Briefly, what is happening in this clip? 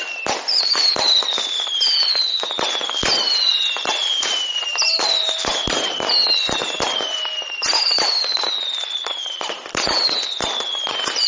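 New Year's Eve fireworks: a dense run of firecracker bangs and crackling.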